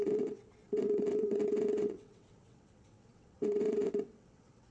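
Skype outgoing video-call ringing tone from the laptop: a steady buzzy tone in pulses, one ending half a second in, a second lasting about a second, and a shorter one after a longer gap near four seconds. The call is still waiting to be answered.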